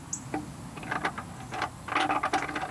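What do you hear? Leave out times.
Fingers handling the Femco oil drain plug fitting under a truck's oil pan.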